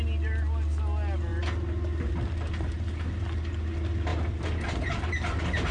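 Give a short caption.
Kobelco excavator's diesel engine running steadily under load with a constant hydraulic pump whine, heard from inside the cab. Loose rock and dirt clatter in two bursts as the bucket scoops and dumps into a dump truck bed.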